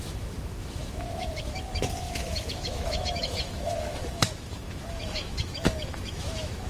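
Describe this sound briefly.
Birds calling around a garden: a run of short, low cooing notes repeated throughout, with bursts of high chirping over them.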